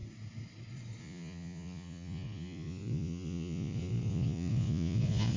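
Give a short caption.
Scattered knocks and clicks of the camera being handled.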